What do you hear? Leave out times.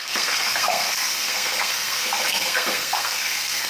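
Potatoes frying in hot oil in a frying pan.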